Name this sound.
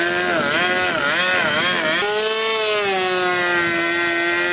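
model airplane engine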